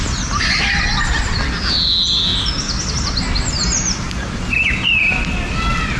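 Songbirds singing and chirping, with a short trill about two seconds in and a run of quick high notes after it, over a steady low rumble of background noise.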